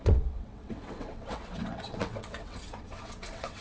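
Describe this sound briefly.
Handling noise at a desk.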